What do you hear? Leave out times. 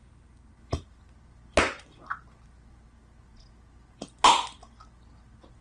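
Person chewing bubble gum: scattered short mouth clicks.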